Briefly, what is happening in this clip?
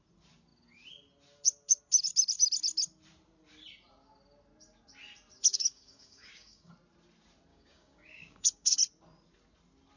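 Sogon sunbird calling.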